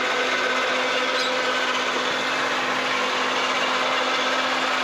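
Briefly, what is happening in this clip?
Motor of an antenna tower lift running steadily as its carriage hoists a beam antenna up the tower, a constant mechanical hum and whir.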